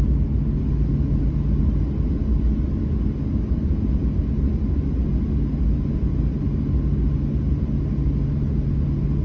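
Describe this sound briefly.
Steady rumble of a Boeing 737-700 taxiing at low engine power, heard inside the passenger cabin, with a steady low hum from its CFM56-7B turbofan engines.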